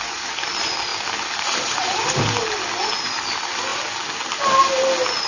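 Carrot halwa cooking in a pan, a faint sizzle as it is stirred with a large spoon and the sugar is mixed in. There is a soft knock about two seconds in.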